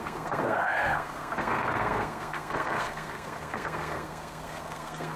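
Plastic bag crinkling in two bursts in the first two seconds as a bag of chilled beef is handled and untied, followed by a quieter steady low hum.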